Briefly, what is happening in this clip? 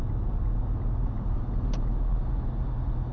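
Loud, steady low rumble of road traffic on a highway.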